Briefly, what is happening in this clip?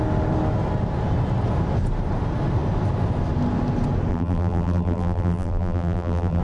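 Car engine heard from inside the cabin, accelerating hard.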